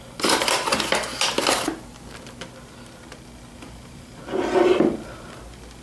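Flour being sprinkled and spread by hand over a wooden work table: dry rustling and light taps lasting about a second and a half, then a shorter rub about four and a half seconds in.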